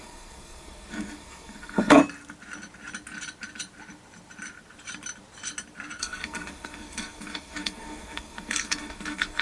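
Ratcheting spanner clicking rapidly as bolts are undone from a brake disc, with one loud metallic clank about two seconds in.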